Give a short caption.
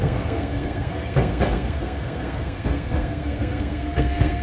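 Hankyu 6000 series electric train running, heard from inside the front of the car.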